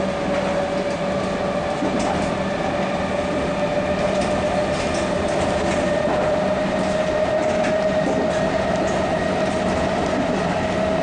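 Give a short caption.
Comeng electric train heard inside the carriage while under way: a motor whine climbing slowly and steadily in pitch as the train gathers speed, over a steady hum and rolling noise, with scattered light clicks from the wheels on the rails.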